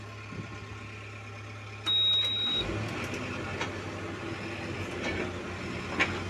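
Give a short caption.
Case 770EX backhoe loader's diesel engine running steadily, heard from inside the cab.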